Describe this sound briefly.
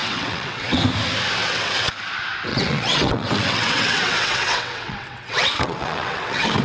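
R/C monster truck's electric motors whining and tyres hissing as the throttle is worked on and off.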